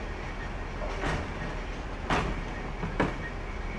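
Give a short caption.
Bowling alley din: a steady rumble of balls rolling and pinsetting machinery.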